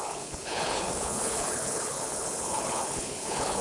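Concept2 rowing machine's air-resistance flywheel whooshing as it is rowed at an easy pace, the air noise swelling from about a second in and easing off near the end.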